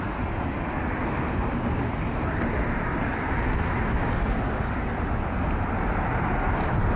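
Steady traffic noise of a busy city street: an even low rumble with a hiss above it.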